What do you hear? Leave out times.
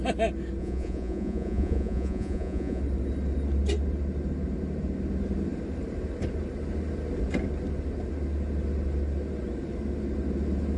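Steady rumble of a car driving along a road, heard from inside the cabin: engine and tyre noise, with a low hum that drifts a little in pitch as the speed changes.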